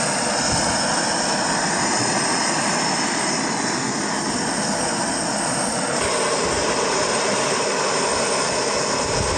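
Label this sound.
blowtorch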